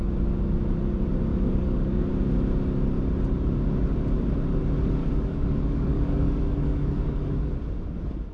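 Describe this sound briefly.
Mercedes-AMG GT's twin-turbo 4.0-litre V8, tuned to 612 hp, pulling hard at full throttle in seventh gear, heard from inside the cabin. The engine note climbs slowly and steadily as the revs rise.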